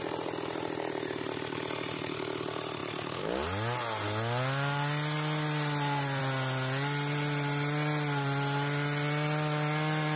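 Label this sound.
chainsaw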